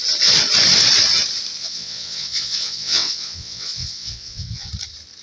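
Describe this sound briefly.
Plastic tarp crinkling and rustling with snow sliding and scraping off it as it is pulled and shaken, in several bursts.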